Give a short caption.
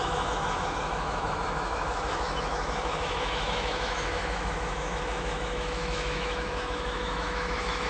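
Diesel-electric locomotive running as it hauls ballast hopper wagons slowly away on a shunting move.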